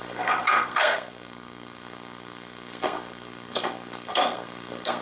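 Small wooden drawers of a miniature chest knocking and clattering as a parakeet works at them with its beak: a scatter of short knocks, the loudest pair about a second in, over a steady low hum.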